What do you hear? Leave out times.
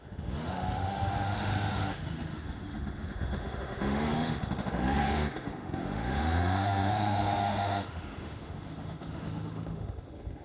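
Small youth quad's engine being ridden, revving up and easing off again and again, its pitch rising with each burst of throttle and dropping back between them.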